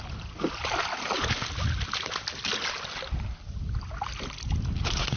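Water splashing and dripping as a landing net scoops a flounder out beside a kayak, with scattered knocks of the net and fish against the hull, the loudest near the end.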